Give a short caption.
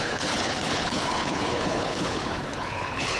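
Large sports hall ambience: distant voices echoing in the hall.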